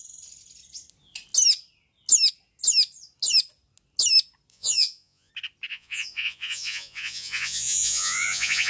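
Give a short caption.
Long-tailed shrike singing.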